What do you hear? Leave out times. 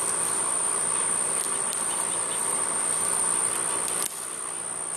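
A steady, high-pitched insect trill.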